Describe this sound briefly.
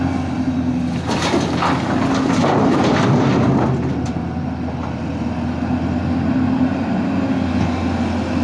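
Diesel engine of a Hyundai crawler excavator running steadily.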